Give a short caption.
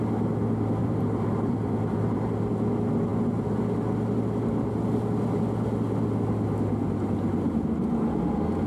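2001 Mazda MX-5's 1.8-litre four-cylinder with a Jetex Fortex sport exhaust, heard from inside the car on the move over steady road noise.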